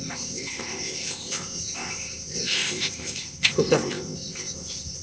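A steady, high-pitched insect chorus from the surrounding forest, with a couple of brief knocks about two and a half and three and a half seconds in.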